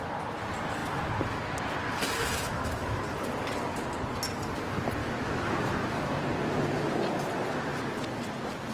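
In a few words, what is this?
road traffic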